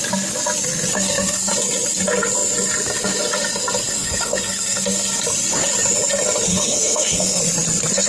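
Bathroom tap running a steady stream into a white sink basin, the water splashing around the drain.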